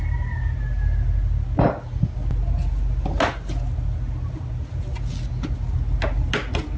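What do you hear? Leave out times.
Bread dough being kneaded by hand on a plastic cutting board, with a few knocks as the dough is pressed down and the board shifts on the table.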